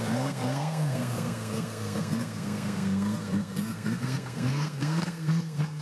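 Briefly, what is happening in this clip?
Modified Suzuki Samurai off-roader's engine revving up and down again and again under load as it climbs a steep, rough slope.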